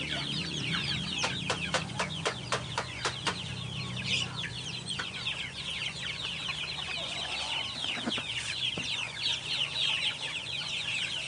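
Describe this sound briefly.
A flock of Philippine native chickens clucking while they feed.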